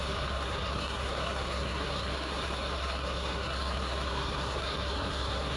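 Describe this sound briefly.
Heavy diesel engine idling steadily with a strong low hum, most likely the wheel loader that carries the tyre handler.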